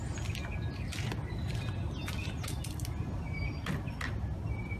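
Scattered light clicks and creaks as the stoker pedal of a tandem bicycle, fitted with a zip-tied wooden block, is handled and turned by hand, about eight irregular clicks over a few seconds.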